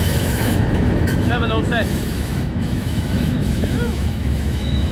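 Steady low rumble of a train's coaches rolling past close by, followed by the rear English Electric Class 37 diesel locomotive going by and pulling away.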